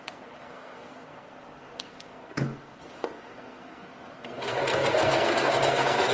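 Singer 4423 Heavy Duty sewing machine starting to stitch about four and a half seconds in and then running fast and steady. Before that, a few light clicks come from handling at the machine.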